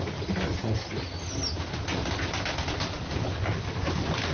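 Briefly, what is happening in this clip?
Pigeons cooing, with scattered short flaps and scuffs.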